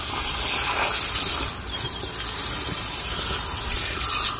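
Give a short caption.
Water from a garden hose running and splashing against a truck tyre and wheel as the suds are rinsed off.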